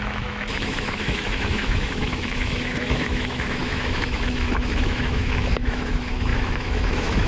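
Wind buffeting the microphone and the rolling rumble of a mountain bike on a rough track: a loud, steady rushing noise.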